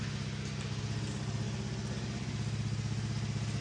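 2018 Honda Beat scooter's 110cc single-cylinder engine idling steadily, with an even, rapid firing pulse.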